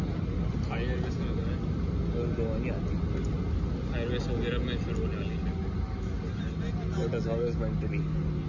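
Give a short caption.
Cabin noise inside an Airbus A320 rolling on the ground after landing: a steady low rumble of the engines and the wheels, with faint passenger voices now and then.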